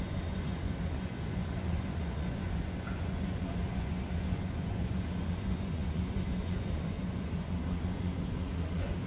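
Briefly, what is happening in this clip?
Steady low drone of the KMP Nusa Agung car ferry's engines and machinery heard on board.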